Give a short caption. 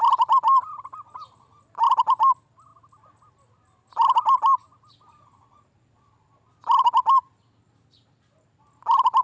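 Zebra dove (perkutut) cooing loudly.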